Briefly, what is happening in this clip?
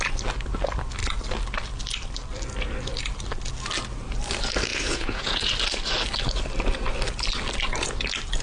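Raw shrimp being peeled by hand close to the microphone: the thin shell and legs crackle and click in a dense run of small snaps.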